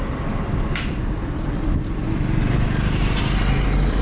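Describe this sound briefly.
Steady low rumble of a vehicle moving along the road, with horns honking.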